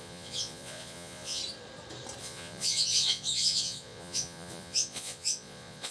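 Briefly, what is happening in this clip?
Stick (arc) welding.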